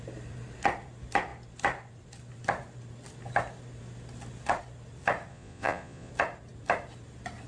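Chef's knife slicing a red chili pepper diagonally on a wooden cutting board: about ten sharp knocks of the blade against the board, unevenly spaced, the last one faint.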